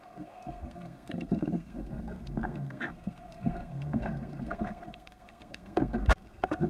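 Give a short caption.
Underwater sound picked up through a camera's waterproof housing on a breath-hold spearfishing dive: a steady faint drone with scattered clicks.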